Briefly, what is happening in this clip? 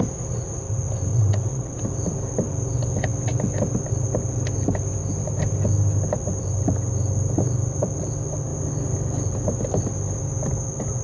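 Irregular light clicks and taps of a small screw being started by hand into the plastic housing of a heater door actuator, over a steady high-pitched whine and a low hum.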